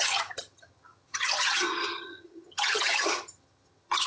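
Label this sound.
gold pan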